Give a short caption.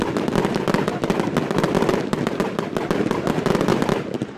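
Fireworks finale.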